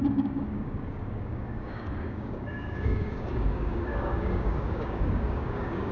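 Tokyo Metro 03 series chopper-control electric train running on the Hibiya Line, heard aboard the motor car. A steady hum fades out within the first second, leaving the rumble of wheels on track, which grows heavier in the middle, with a few brief faint high tones.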